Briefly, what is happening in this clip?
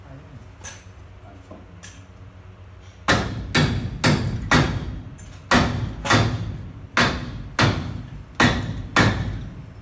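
Manual chain hoist lowering a suspended engine.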